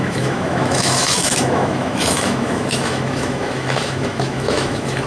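Crisp crunches of raw onion being bitten and chewed, the loudest about half a second in. Then fainter scrapes of fingers mixing rice on a ceramic plate.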